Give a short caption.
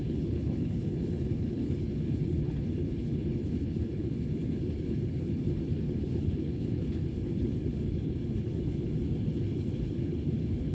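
Cabin noise of an airliner in flight, heard from a window seat: a steady low drone of engines and rushing air, with a faint high whine above it.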